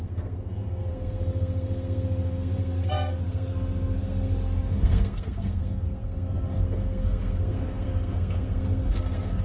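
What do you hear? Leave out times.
Cat 390F L excavator's C18 diesel engine and hydraulics working steadily under load, heard from inside the cab, with a few sharp knocks.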